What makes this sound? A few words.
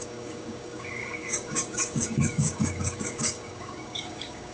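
paintbrush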